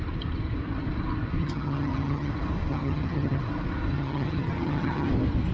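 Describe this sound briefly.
Steady traffic on a busy city road: a continuous low rumble of passing vehicle engines and tyres.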